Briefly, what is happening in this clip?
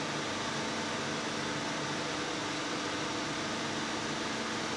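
Steady hum of workshop machinery, with several held tones under a dense noise.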